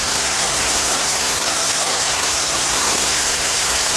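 Running water of a small spring, a steady even hiss.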